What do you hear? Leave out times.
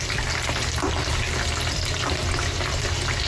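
Batter-coated chicken pieces deep-frying in hot oil in a wok, a steady sizzle full of small crackles. A metal slotted spatula scrapes and taps against the pieces and pan as they are turned.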